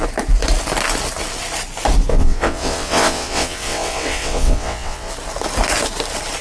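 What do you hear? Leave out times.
Hands tearing the wrapping off trading-card boxes, with irregular ripping and crinkling and sharp knocks and taps as the cardboard boxes are handled and restacked.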